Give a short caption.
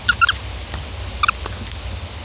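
Kitchen scissors snipping blanched octopus: irregular sharp clicks with a few short squeaks from the rubbery flesh.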